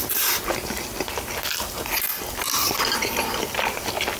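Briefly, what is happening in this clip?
Close-miked eating sounds: biting and chewing.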